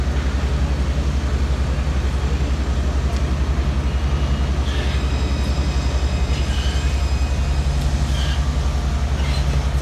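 Luas light-rail tram running into the platform and slowing to a stop, a steady low rumble throughout. From about halfway through come faint high-pitched squeals as it brakes.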